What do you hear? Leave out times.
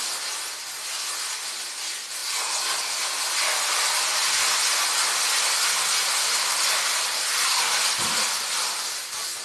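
A hand float rubbing over a fresh coat of Fassa Bortolo fine finishing plaster on a wall as it is floated to a finish.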